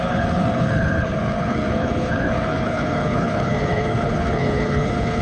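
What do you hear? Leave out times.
Brushless motors and 5-inch propellers of a 6S FPV quadcopter (Lumenier ZIP 2407 1700Kv motors on DAL Cyclone 5040 props) whining at a fairly steady pitch that wavers a little during level cruise, heard from the camera on the quad, with wind rushing underneath.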